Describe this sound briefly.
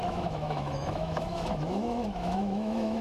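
BMW M3 engine in a TMC off-road competition car, heard from inside the cabin, revving hard on a stage with its pitch rising and falling through throttle and gear changes.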